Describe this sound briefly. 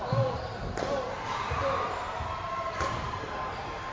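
A baseball bat striking pitched balls in a batting cage.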